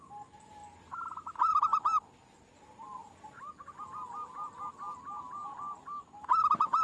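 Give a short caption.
Female zebra dove (perkutut) calling.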